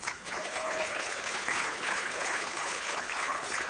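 Crowd of guests applauding, breaking out just after the start and going on steadily, with one short held cheer about half a second in.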